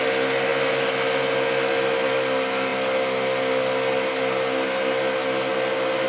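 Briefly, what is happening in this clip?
An engine running steadily at a constant speed, a pitched hum that settles after a short rise in pitch just before.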